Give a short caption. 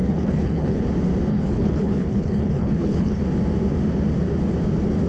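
Steady low hum inside the cabin of a Boeing 787 airliner standing still at the gate, even throughout.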